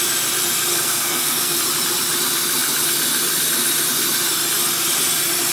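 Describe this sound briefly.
VW T4 van engine idling steadily.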